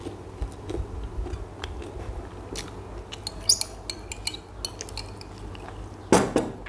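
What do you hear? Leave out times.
A metal spoon clicking and scraping against a jar and dishes while spread is scooped out.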